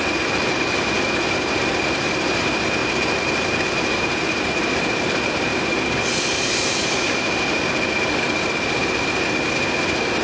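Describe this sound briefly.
A pair of DRS diesel locomotives, Class 20 20302 and Class 37 37069, moving slowly through the station with their engines running.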